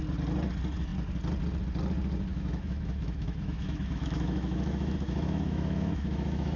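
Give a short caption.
Harley-Davidson trike's V-twin engine running on the road.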